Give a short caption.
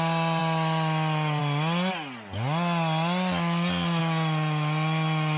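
Old two-stroke gas chainsaw.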